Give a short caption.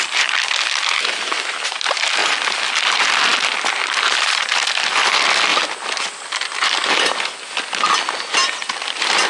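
Sleeping bag being folded and rolled up by hand, its fabric rustling and crinkling in an irregular stream throughout.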